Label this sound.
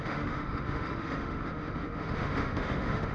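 motorcycle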